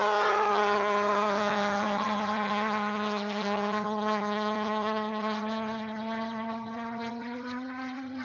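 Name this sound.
pulse jet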